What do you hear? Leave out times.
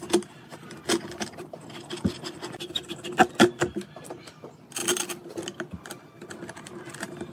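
Pine chair-leg pieces and steel bolt hardware handled on a wooden workbench: scattered knocks and clicks of wood and metal.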